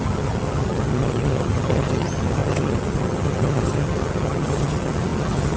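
Honey bee colony buzzing from an opened hive: a steady hum of many bees.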